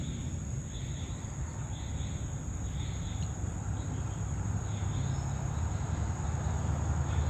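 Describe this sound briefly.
Insects trilling at dusk.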